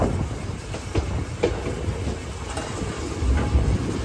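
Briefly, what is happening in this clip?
Passenger coach of a steam-hauled train running along the line: a steady wheel-and-rail rumble with the clickety-clack of rail joints and irregular louder surges.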